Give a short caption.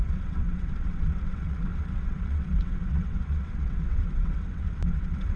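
Steady low rumble of a car's engine and tyres on a wet road, heard from inside the cabin.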